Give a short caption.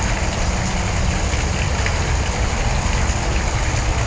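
Steady, even hiss with a low rumble beneath it, unchanging throughout.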